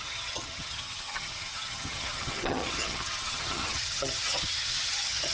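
Oxtail pieces searing in a hot stainless steel skillet, a steady sizzle that grows louder about three and a half seconds in. A fork turning the meat scrapes and clicks against the pan a few times.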